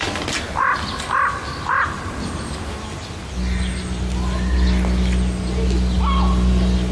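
A crow cawing three times, about half a second apart, just after a single sharp click. About halfway through, a low steady drone comes in and holds.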